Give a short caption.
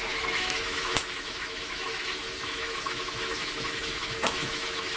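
Tofu frying in hot oil in a wok over a wood fire: a steady sizzling hiss with a few sharp pops.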